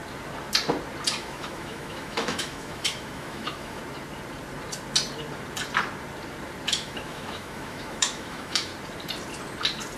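Boiled shellfish being peeled and cracked by hand: small sharp clicks and wet squishes at an irregular pace, a second or so apart.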